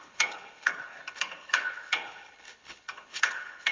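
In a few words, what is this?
wrench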